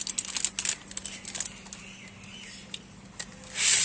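Sliding glass lid of a chest freezer scraping and rattling along its track as it is pushed wide open, the loudest sound, near the end. Before it come a few light clicks and knocks, over a steady low hum.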